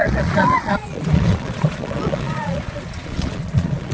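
Wind buffeting the microphone and choppy water sloshing around a boat's stern. High voices call out during the first second and once more briefly in the middle.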